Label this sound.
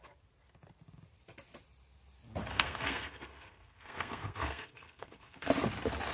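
rustling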